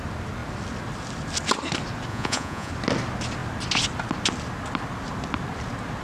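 A tennis ball bounced on a hard court, a run of short sharp taps about half a second apart in the second half. A single louder, sharper pop about a second in stands out above the rest.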